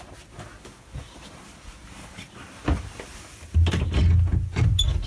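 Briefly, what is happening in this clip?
Wooden storage cupboard doors being opened and handled.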